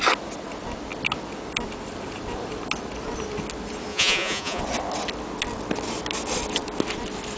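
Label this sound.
clock movement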